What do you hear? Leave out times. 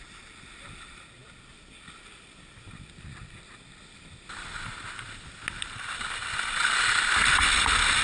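Skis running through snow: a rushing hiss with scattered sharp knocks.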